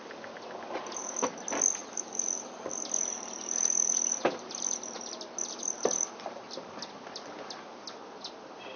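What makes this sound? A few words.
insect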